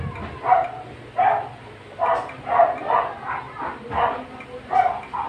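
A dog barking over and over, roughly one to two barks a second, without a break.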